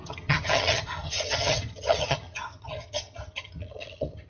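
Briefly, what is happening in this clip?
Close-miked eating sounds: chewing, crunching and lip smacks in quick irregular bursts.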